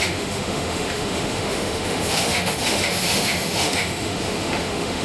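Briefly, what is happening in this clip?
Automatic notebook wire-stitching and folding machine running.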